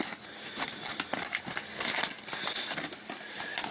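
Folding paper instruction booklet being handled, rustling and crinkling in a dense run of short, crisp crackles.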